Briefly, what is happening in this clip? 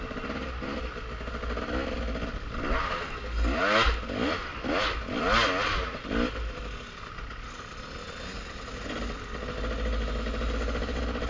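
Dirt bike engine running on a trail ride, rising and falling in pitch as the throttle is opened and closed, with rattling from the bike over rough ground.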